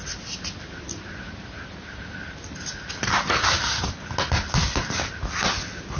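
Paperback book pages being turned and flexed by hand: soft paper rustling and short crisp flicks. A few faint rustles come first, then a busy run of louder flicks from a little past halfway to the end.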